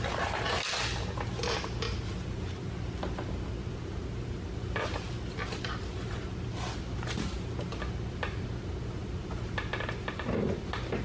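Scattered light metallic clinks and rattles of hand tools and bolts being handled, the loudest about half a second in and a short cluster near the end, over a steady low hum.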